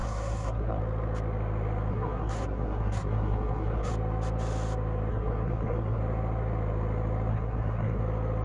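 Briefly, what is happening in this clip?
Tractor engine running steadily at constant speed under the load of ploughing heavy ground, a deep even hum with no change in pitch. The recording is rough and distorted.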